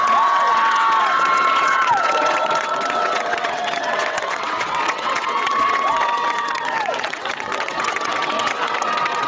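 A crowd cheering and clapping, with many high-pitched screams and whoops each held for a second or so.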